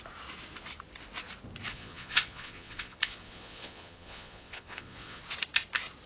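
Irregular sharp clicks and light rattles as .68 calibre rubber-steel balls are pushed one at a time into the loading port of an Umarex HDX.68 pump-action CO2 shotgun, with a quick run of three clicks a little after the middle.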